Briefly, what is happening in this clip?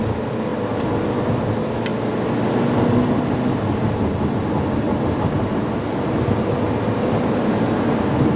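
Inside the cabin of a SsangYong Torres under acceleration: its 1.5-litre turbo petrol engine running with road noise as a steady hum.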